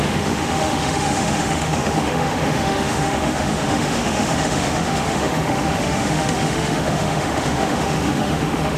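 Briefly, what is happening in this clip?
An engine running steadily, a low drone with a thin steady whine above it and no change in speed, over an even wash of noise.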